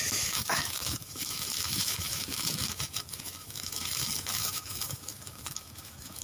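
Irregular rustling and crinkling with scattered sharp clicks.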